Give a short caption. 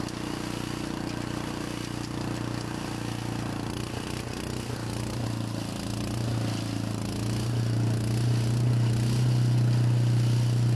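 Small engine-driven shredder running steadily, its pitch and load rising and falling as dry leaves and coconut husk are fed into the hopper and ground into fertilizer mulch.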